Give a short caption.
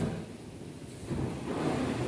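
Escalator running with a steady mechanical rumble.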